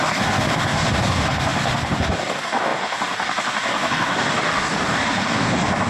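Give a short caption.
Boeing CH-47 Chinook tandem-rotor helicopter running close by as it lifts and carries a slung vehicle load, its rotor blades chopping in a fast, even pulse.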